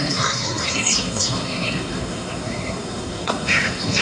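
Birds chirping in the background, then a single sharp click of a putter striking a golf ball about three seconds in.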